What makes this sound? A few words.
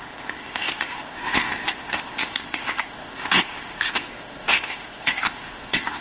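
hoe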